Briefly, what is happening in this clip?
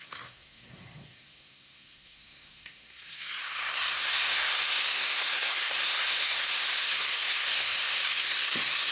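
Broth poured into a hot pan of buckwheat and onion fried in butter.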